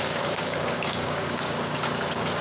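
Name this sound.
pressure fryer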